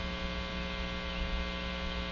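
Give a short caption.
Steady electrical mains hum with many overtones on a nest camera's audio feed, over a low rumbling noise, with a few brief clicks.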